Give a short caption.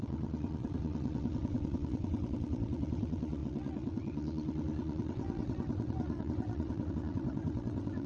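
Engine of a motorised wooden boat running steadily at a constant pitch with a fast, even pulse.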